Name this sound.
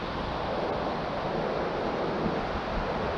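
wind and surf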